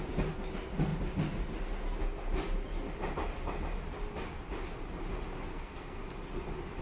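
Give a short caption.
Seibu 6000 series electric train heard from inside while running at speed: steady wheel-on-rail rumble with occasional clicks from rail joints.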